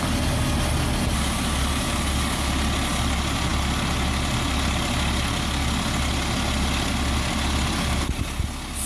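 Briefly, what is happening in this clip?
Diesel Peterbilt 320 garbage truck's engine idling steadily.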